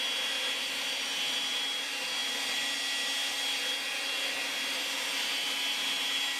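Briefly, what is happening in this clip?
Makita CL107FD 10.8 V cordless stick vacuum running steadily on its powerful setting with a dust bag fitted: a high whine over rushing air as the floor nozzle sucks up cut hair.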